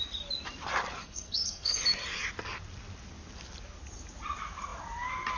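Small birds chirping and tweeting, with a few sharp clicks and knocks; near the end a longer, steadier bird call.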